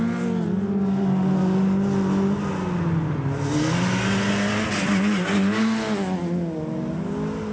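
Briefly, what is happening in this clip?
Rally car engines revving hard on a snowy stage, the pitch climbing and dropping again and again as the drivers shift and lift through the corners. Bursts of hiss as a car slides past throwing snow.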